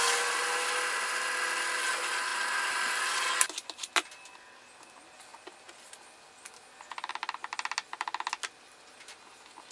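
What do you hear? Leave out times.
Workshop power tools in a series of short cuts.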